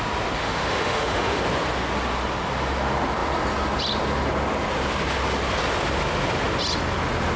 嘉和, Jiahe, Fangshan Township - In the village of Haiti
In the village of Haiti, traffic sound, Sound of the waves, birds sound
Zoom H2N MS+ XY
Pingtung County, Taiwan, 24 April 2018